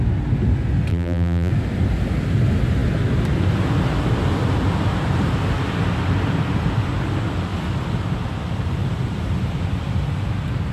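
A car driving through deep floodwater, heard from inside the cabin: a steady low rumble, with water hissing and sloshing off the tyres and against the body from about three seconds in until near the end.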